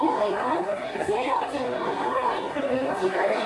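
Women talking and chattering into microphones, several voices overlapping.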